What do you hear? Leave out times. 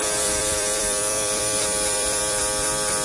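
Electric hair clippers running with a steady buzz as they are worked over the back of a short haircut, blending out the line of a fade.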